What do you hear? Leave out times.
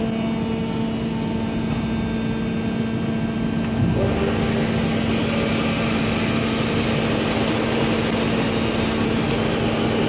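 CNC metal spinning machine running with a steady hum.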